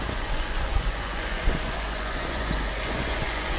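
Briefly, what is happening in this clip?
BMW X5 with a 3.0-litre petrol inline-six driving through snow, its engine and the snow under the tyres giving a steady rumble.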